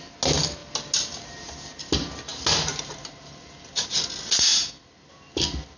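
Sheet-steel cover of a computer power supply being worked loose and pulled off by hand: a string of sharp metallic clicks and clanks, the loudest about four and a half seconds in.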